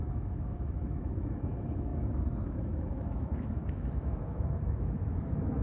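Wind buffeting the microphone as a low, uneven rumble outdoors, with a few faint, short, high bird chirps scattered through.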